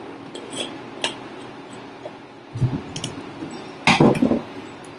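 Kitchen items being handled: a few separate light clicks, then a louder clatter of knocks and rattles about four seconds in as things are put away in a kitchen drawer full of spice containers.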